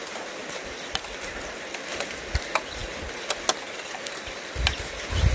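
Outdoor ambience under a weak thunderstorm: faint scattered sharp ticks, and about five seconds in a low, uneven rumble sets in.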